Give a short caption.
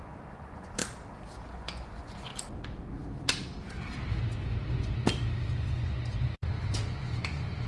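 Scattered small clicks and taps of gloved hands working the plastic wiring clips and connectors on the side of an automatic transmission.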